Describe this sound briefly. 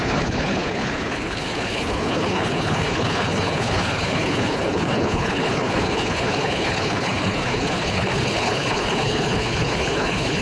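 Snowmobile engine running steadily at travelling speed, heard from the sled it is towing over snow.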